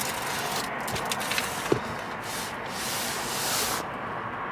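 A bundle of wooden slats rubbing and scraping against cardboard as it is pushed into a box, with scattered small clicks and knocks. A sharp knock comes about two seconds in, and a louder stretch of rubbing between about three and four seconds.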